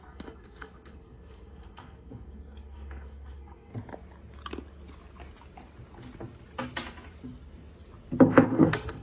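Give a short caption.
Two dogs crunching and chewing dry kibble from a hand-held bowl, a steady run of crisp crunches.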